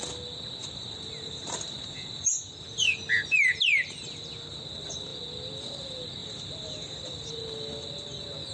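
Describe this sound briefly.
Green-winged saltator (trinca-ferro) singing.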